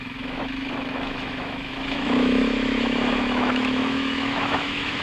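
Dirt bike engine running while riding along a dirt track, a steady note that gets louder about two seconds in.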